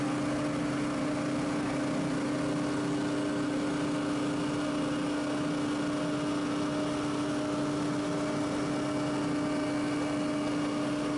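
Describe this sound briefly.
Industrial machinery running steadily: a constant hum carried by one strong steady tone, with fainter tones above it and an even rush of noise underneath.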